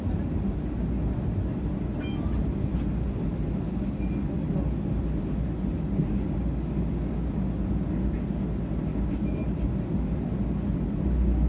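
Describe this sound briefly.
TTC streetcar running on its rails, heard from on board.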